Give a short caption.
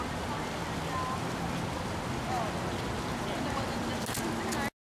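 Outdoor ambience in an open plaza: a steady noisy haze with faint, distant voices.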